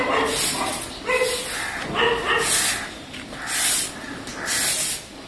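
Grass broom swishing across a concrete floor in regular sweeping strokes, about one a second. Several short, high-pitched whining calls sound over it, the loudest just after the start.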